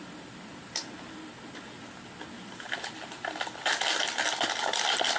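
Beads in unactivated slime glue being stirred in a plastic bowl: a dense, irregular clicking and crackling that starts about halfway in and grows louder toward the end, after a single click about half a second in.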